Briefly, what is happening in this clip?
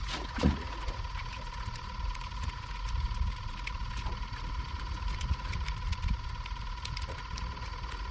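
Wind rumbling on the microphone, with a steady high-pitched tone and scattered light clicks and taps as a small bluefish is handled and unhooked.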